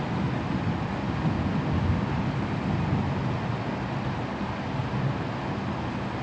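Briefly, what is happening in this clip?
Steady rain of a heavy thunderstorm.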